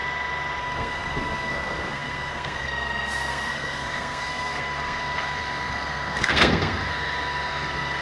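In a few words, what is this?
grapple truck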